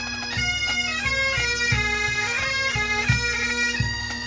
Mons, Belgium - K8strax race - Pipe players
The k8strax race manager made a big surprise, he invited some pipe players. The band is Celtic Passion Pipe Band. What a strange thing to see these traditional players, between thousand of young scouts !
21 October 2017, 17:40